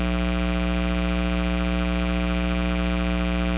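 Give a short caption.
Steady electrical buzz, mains hum with many overtones, unchanging in pitch and level.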